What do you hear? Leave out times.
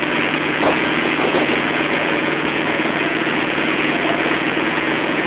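Wake-surf tow boat's engine running at a steady speed under way, a constant drone, with the wash of the boat's wake churning behind it.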